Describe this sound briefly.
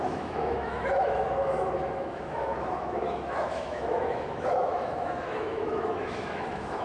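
Dogs barking and yipping again and again through the whole stretch, over the chatter of people around an agility ring.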